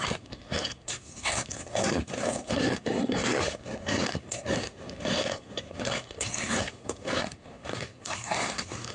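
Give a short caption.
Hard, crunchy ice being bitten and chewed close to the microphone, one crunch after another.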